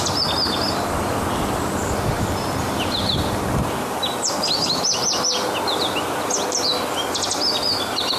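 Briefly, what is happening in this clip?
Male American goldfinch singing: long runs of quick, high twittering notes in phrases with short breaks, over steady background noise.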